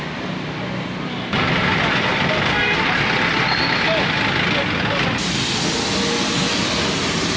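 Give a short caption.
Street-cleaning noise: a tanker truck's engine running and water spraying from a hose onto paved footpath, over steady traffic.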